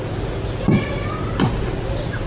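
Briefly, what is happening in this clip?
Two sharp knocks of a metal serving spoon against the dish or pan while custard is spooned out.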